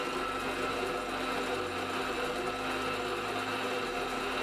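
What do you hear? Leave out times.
Electric stand mixer's motor whining steadily as its dough hook mixes flour and milk.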